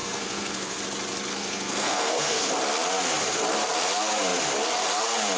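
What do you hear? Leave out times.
Honda CB400D Super Hawk III's parallel-twin engine running through a nearly straight-piped exhaust.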